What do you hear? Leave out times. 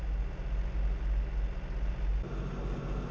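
Farm tractor engine running as the tractor drives, its note rising and falling several times.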